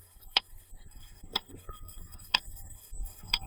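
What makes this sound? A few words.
timer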